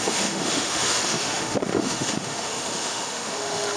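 Wind buffeting the microphone: a steady rushing noise, with a few light knocks and one sharper knock just under two seconds in.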